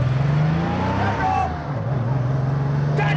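Small dump truck's engine revving hard as it pulls away. The pitch climbs, drops back about halfway through, then climbs again.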